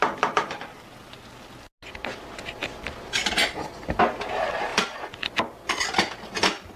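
A plastic rice paddle clicks and scrapes against a stainless steel skillet of cooked rice and chicken. After a short break in the sound about one and a half seconds in, irregular light clinks and scrapes of dishes and utensils follow.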